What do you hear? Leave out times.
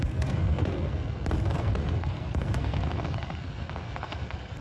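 Aerial firework shells bursting in a display, a run of sharp bangs and crackles over a deep rolling rumble.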